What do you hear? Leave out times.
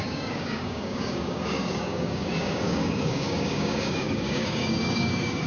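Jet engines of an Airbus A320 airliner climbing out after takeoff, a loud steady rumble with a faint whine slowly falling in pitch.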